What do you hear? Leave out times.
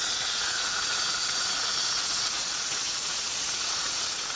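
Dumplings frying in hot oil in a pan, sizzling loudly and spattering.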